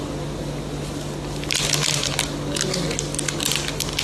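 Plastic candy wrapper crinkling in the hands in irregular bursts, starting a little under two seconds in, over a steady low hum.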